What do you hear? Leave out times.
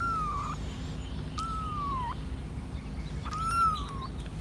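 Young kitten mewing repeatedly.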